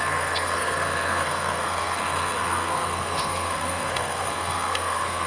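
John Deere 8345R tractor running steadily in the distance, heard faintly as a low hum with a light whine, working under load pulling a field cultivator. Short high chirps are scattered throughout.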